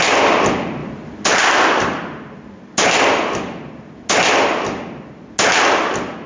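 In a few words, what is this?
carbine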